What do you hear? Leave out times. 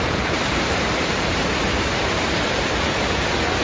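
Tall waterfall and the cascade over the rocks below it: a steady rush of falling water.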